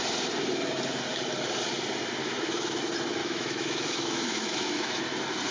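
Steady outdoor background noise, with a few faint clicks.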